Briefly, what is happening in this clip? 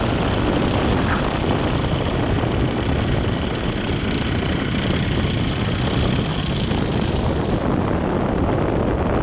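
Steady rush and whir of propellers in flight, with no clear engine note.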